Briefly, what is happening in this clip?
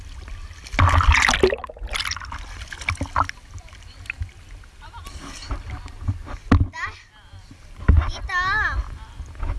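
Pool water splashing and sloshing right at a camera held at the water's surface by a swimmer, over a low rumbling handling noise.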